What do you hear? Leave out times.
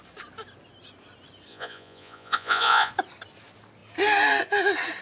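A man sobbing: three drawn-out, wavering cries, with quiet pauses between them.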